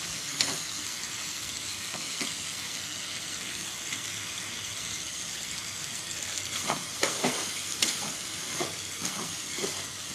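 Chicken pieces frying in masala in a metal kadai, with a steady sizzle. From about six and a half seconds in, a metal spatula stirs and scrapes against the pan in a run of short knocks.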